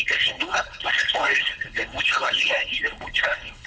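Speech only: a man talking in Spanish over a telephone line.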